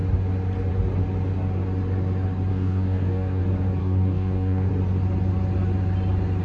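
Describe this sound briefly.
Steady machine hum at a constant pitch, with new engine oil pouring from a plastic jug through a funnel into the engine's filler opening.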